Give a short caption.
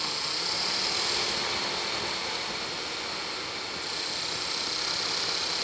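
Land Rover engine pulling along a woodland track.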